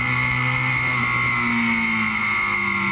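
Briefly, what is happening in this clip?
Kawasaki Z750's inline-four engine at track speed, heard close beside the engine over steady wind and road noise.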